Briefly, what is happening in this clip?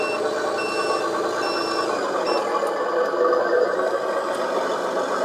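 The RC Scania truck's onboard sound module playing a simulated truck engine running.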